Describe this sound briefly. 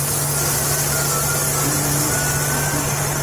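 Steady stovetop cooking noise: food frying and toasting on the hob, an even hiss over a constant low hum.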